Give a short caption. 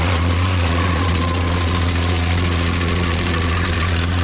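Rayco RG50 stump grinder at work, its cutter wheel grinding into a tree stump and throwing wood chips. A steady deep engine drone, its pitch shifting slightly a few times, under a continuous rough grinding noise.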